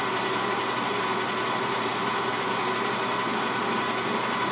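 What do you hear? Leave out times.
Metal lathe running steadily, turning an aftermarket Stihl MS 660 chainsaw cylinder held in the chuck, squaring the cylinder's face to the bore. A steady whine, with a faint, even ticking over it.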